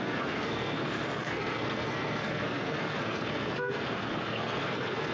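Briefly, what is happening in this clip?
Toyota Land Cruiser 80 Series driving along a dirt track, a steady loud rush of engine, tyre and wind noise picked up by a camera mounted on the outside of the vehicle.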